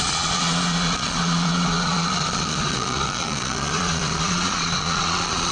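Kawasaki SXR 800 stand-up jet ski's two-stroke twin engine running at a fairly steady throttle, its note wavering slightly in pitch.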